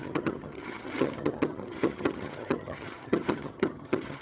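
Aerial fireworks bursting overhead: a rapid, uneven string of bangs and crackles, about three a second.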